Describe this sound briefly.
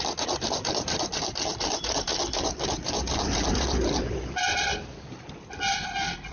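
A hand tool rasping in fast, repeated strokes along the edge of a PVC door panel.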